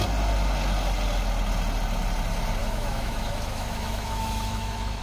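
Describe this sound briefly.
Diesel engines idling steadily from a Massey Ferguson tractor and a SANY excavator working close together.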